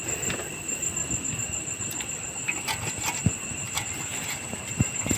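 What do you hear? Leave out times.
Small metallic clicks and clinks from a moped's steel exhaust muffler being handled and its top pipe fitting turned by hand.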